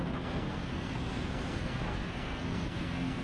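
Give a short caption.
Jet ski engine running at steady cruising speed, holding an even note, with the rush of spray and water off the hull around it.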